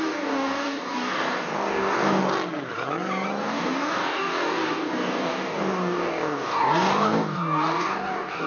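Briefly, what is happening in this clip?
Dodge Hellcat's supercharged V8 held at high revs through a burnout and donuts, tyres squealing and skidding on the asphalt. The engine note rises and falls over and over as the car circles.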